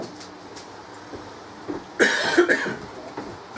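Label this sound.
snooker balls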